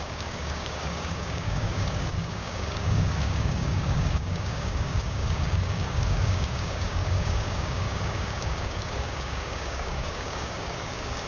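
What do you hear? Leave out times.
Steady rain falling on a wet street.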